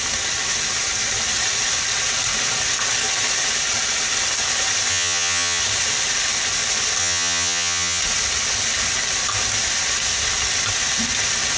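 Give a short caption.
Turkey and vegetable skillet sizzling steadily in a frying pan on the stove.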